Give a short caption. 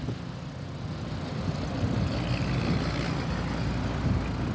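Street traffic noise: car engines running and vehicles passing, as a steady roadside din.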